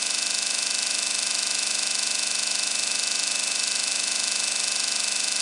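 Steady hum with several fixed tones over a hiss, from the running rig: the CR-Kromrey converter's rotors spinning and a small Tesla coil keeping the plasma tube struck.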